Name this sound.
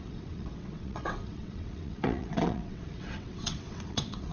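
mixing bowl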